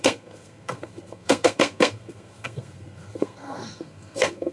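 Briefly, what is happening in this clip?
Kitchen knife cutting apples on a cutting board: irregular sharp knocks of the blade meeting the board, some single and some in quick runs of two to four.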